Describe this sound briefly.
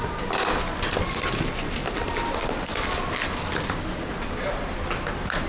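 Plastic shrink-wrap crinkling and tearing as it is pulled off a sealed Obsidian basketball card hobby box and the box is opened, with sharp crackles scattered through it.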